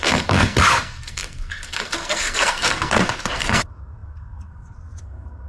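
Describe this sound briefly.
Clear plastic paint protection film crackling and peeling as its tacked edge is pulled free and handled by hand.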